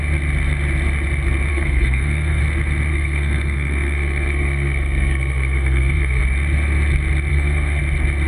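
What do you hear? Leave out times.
Motorcycle engine running at road speed with wind rushing past the onboard camera.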